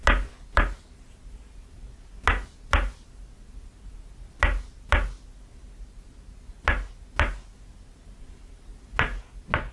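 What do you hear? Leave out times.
Tok sen massage.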